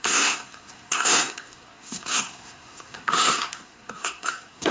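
Hand-held adhesive dispenser pressed and dragged across cardstock in about six short scraping strokes, laying adhesive on the paper piece.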